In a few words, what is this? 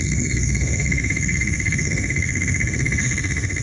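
birds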